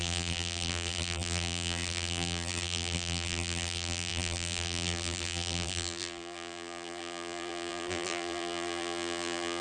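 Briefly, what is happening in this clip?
1968 Ford Torino exhaust running loudly on a cold start.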